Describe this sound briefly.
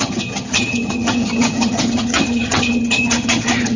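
Military macaw flapping and clambering on a hanging branch-and-pipe swing: irregular light clicks and taps of claws, beak and swing parts, with a steady low hum underneath.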